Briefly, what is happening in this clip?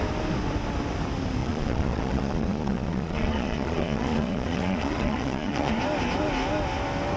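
Mod Lite dirt-track race car's engine heard from inside the cockpit, at racing speed.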